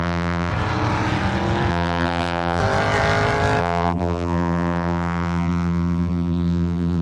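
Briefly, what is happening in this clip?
A pack of oval-track race cars running laps together, several engines at once whose pitch rises and falls as the cars come past and go away.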